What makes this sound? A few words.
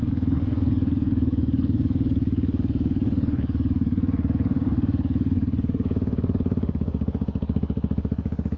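ATV engine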